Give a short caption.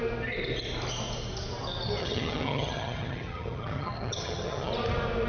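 Basketball game on a hardwood gym floor: the ball bouncing, sneakers squeaking in short high-pitched chirps, and players' voices, all echoing in a large hall.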